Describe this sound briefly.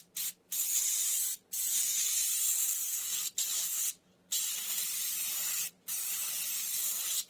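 Bottle-fed airbrush spraying black paint: a hiss that starts and stops over a dozen times in short spurts as the trigger is worked.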